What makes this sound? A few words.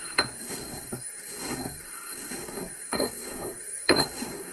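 mortar and pestle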